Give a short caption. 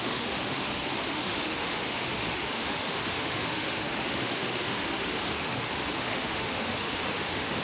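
Mountain stream rushing steadily over rocks and small cascades below a gorge walkway.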